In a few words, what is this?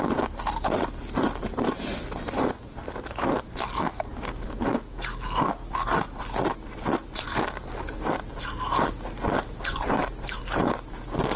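ice chewing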